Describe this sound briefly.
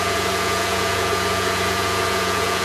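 The high-speed cooling fans of an iBeLink Dash ASIC miner running steadily while the machine mines. It is a loud, even whir over a low hum, with a few steady whining tones.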